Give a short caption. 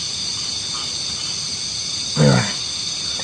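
Night insects, crickets, chirring steadily.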